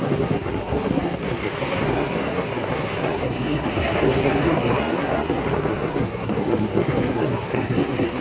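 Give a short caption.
Sea surf washing onto a sandy beach, mixed with wind buffeting the microphone.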